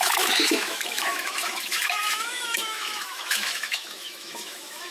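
Water splashing loudly for about the first second, then settling to a softer, steady running trickle.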